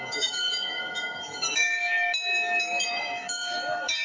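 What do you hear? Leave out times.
Several bells ringing rapidly and without pause, with many overlapping strikes and ringing tones at different pitches, as at a puja.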